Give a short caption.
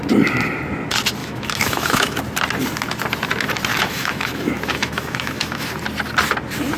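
Paper envelope and folded paper being handled and opened: irregular crinkling and rustling of paper.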